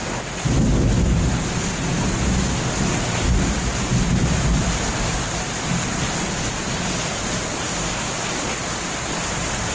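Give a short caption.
Heavy rain pouring steadily during a thunderstorm.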